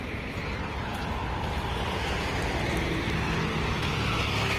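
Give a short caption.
Road traffic: cars driving past close by.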